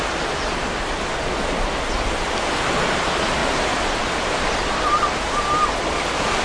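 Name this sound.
ocean waves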